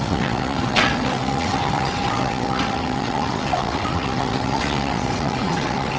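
Steady rush of running water with a low steady hum underneath, and a light click about half a second in.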